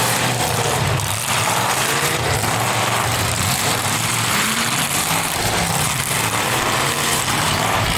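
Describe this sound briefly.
Several full-size V8 demolition derby cars' engines running together at a loud, steady drone, revved again and again so the pitch keeps rising and falling.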